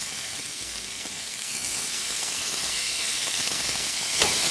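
Beef sizzling in hot olive oil as pieces are laid one by one into a stainless steel pan to sear. The sizzle swells about two seconds in and again near the end, as each new piece goes in.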